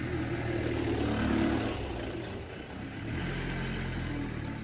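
An engine running, its sound swelling to a peak about one and a half seconds in, easing off near three seconds, then picking up again.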